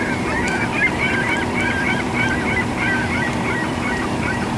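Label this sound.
bird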